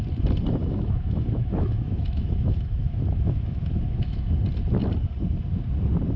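Wind buffeting the microphone of a chest-mounted action camera on a moving bicycle, a steady loud rumble, with tyre noise on rough asphalt and scattered light clicks and rattles from the CO-OP Cycles CTY 1.1 bike.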